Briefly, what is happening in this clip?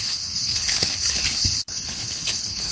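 Steady high-pitched insect chorus with irregular crunches of footsteps in dry leaf litter.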